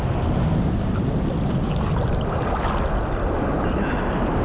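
Steady, loud rumble of wind buffeting the microphone, mixed with rough surf washing around the wader.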